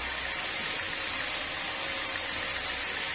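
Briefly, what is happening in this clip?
Band sawmill running, its blade cutting lengthwise through a thick block of dry, hard wood: a steady machine noise.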